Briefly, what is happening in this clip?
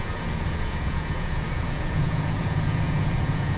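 Inside a Wright Solar single-deck bus on a Scania chassis under way: a steady engine and road drone fills the cabin.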